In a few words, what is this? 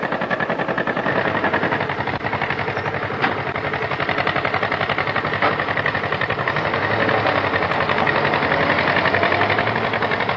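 tractor engine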